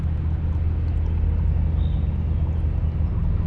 fourth pond, piramida, maribor - almost inaudible stream spring poema
Maribor, Slovenia, 14 April 2014